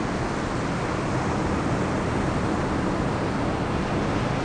Henrietta St, Whitby, UK - foreground ... rock pipits ... background ... receding tide ...
foreground ... rock pipits ... background ... receding tide ... lavalier mics clipped to sandwich box ... turned towards boulders and low cliff ... distant zeeps from rock pipits ...